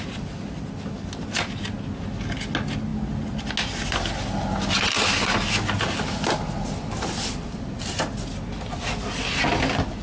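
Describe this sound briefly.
Paper record sleeves and a shrink-wrapped vinyl album jacket being handled and slid across a desk.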